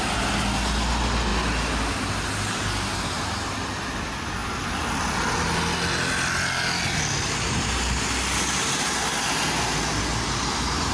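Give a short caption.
Road traffic passing.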